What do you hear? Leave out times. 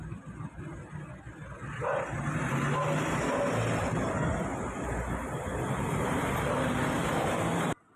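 Street traffic.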